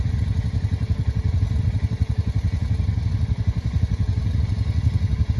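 ATV engine idling: a steady low rumble with a fast flutter.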